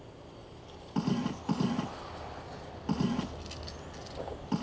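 Electric radio-controlled race cars passing close by one after another, each pass a short rush of motor whine and tyre noise, three times, over a steady low hum from a generator.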